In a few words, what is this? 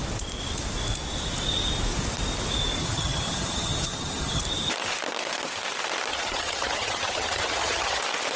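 rain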